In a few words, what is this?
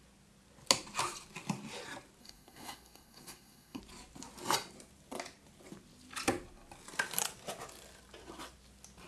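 cardboard box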